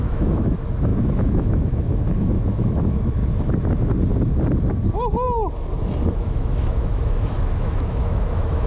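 Wind buffeting an action camera's microphone while cycling, a steady loud rumble. About four and a half seconds in comes a brief pitched squeal that rises and falls.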